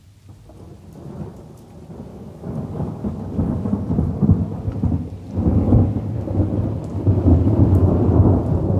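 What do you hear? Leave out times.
Thunder rumbling over light rain.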